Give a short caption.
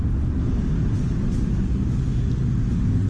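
Steady low rumble of street traffic, with a constant engine hum underneath.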